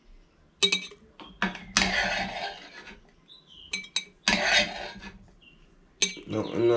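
Chopped nopal and okra being scraped and dropped into a glass jar: several separate sharp clinks against the glass, with short scraping sounds in between.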